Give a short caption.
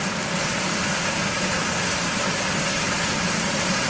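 Turbulent white water rushing and churning, a steady unbroken noise.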